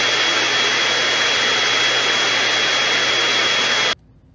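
Vacuum cleaner running steadily with a high whine, its hose nozzle sucking up clumps of shed pet fur from a tiled floor; it cuts off suddenly near the end.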